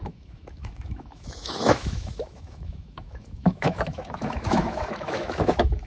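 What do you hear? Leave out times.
Water sloshing and splashing as a bucket is dipped into a horse water trough and bailed out, in repeated, uneven bouts.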